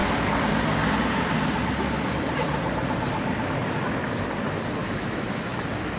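City street ambience: a steady wash of traffic noise, with a few faint high chirps about four seconds in.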